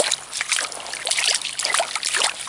footsteps in the water
slush, splash, fluid, rain, wet, river, mud, drip, mush, liquid, flow, sludge, walking, walk, puddle, water, footsteps, dripping